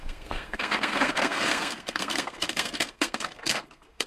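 A handful of 3D-printed plastic parts dropped into a plastic bucket of more such parts, clattering. A dense rattle in the first half gives way to scattered single clicks.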